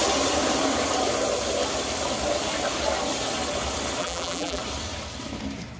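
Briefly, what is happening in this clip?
Commercial flushometer-valve toilet flushing as a test after a clog. Water rushes into the bowl and swirls down.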